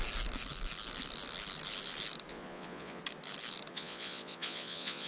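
A fly reel's drag ratcheting in a fast continuous buzz as a hooked rainbow trout pulls line. About two seconds in, the buzz breaks into separate, irregular clicks.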